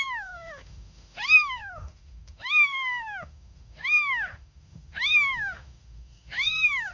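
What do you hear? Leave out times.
Four-day-old British Shorthair kitten mewing over and over.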